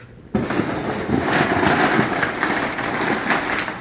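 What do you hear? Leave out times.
A plastic bag crinkling briefly.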